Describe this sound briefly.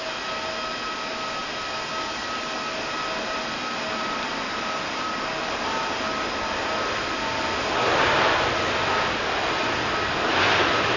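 Airbus A350's Rolls-Royce Trent XWB jet engines on approach and landing: a steady, many-toned whine over a rush of jet noise that slowly grows louder.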